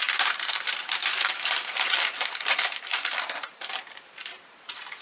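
Clear plastic packaging crinkling as thin wood veneer word pieces are unwrapped by hand: rapid, dense crackling that thins out about four seconds in to a few light rustles.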